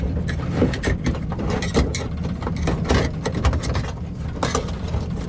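Irregular clicks, scrapes and knocks of a metal crab hook working among the anchor chain and gear in a small boat's anchor well, over a steady low rumble.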